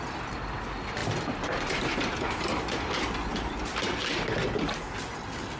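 Siberian huskies play-fighting on a wooden deck: irregular scuffles and claw scrapes on the boards, busiest from about a second in until five and a half.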